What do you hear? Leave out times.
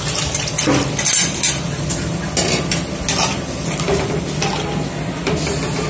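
A spoon stirring a thin masala gravy in a metal kadai, scraping and clinking against the pan.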